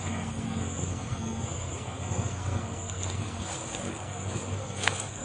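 Insects calling in the riverside vegetation: a faint, high-pitched chirring in short, evenly repeating pulses. A few sharp clicks come near the end.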